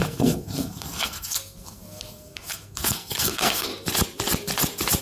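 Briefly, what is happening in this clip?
A tarot deck being shuffled by hand.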